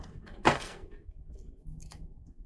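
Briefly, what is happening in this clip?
Hands handling a box and packs of basketball cards: a run of small clicks, taps and rustles.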